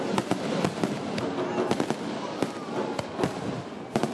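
Fireworks going off in quick, irregular sharp bangs, several a second.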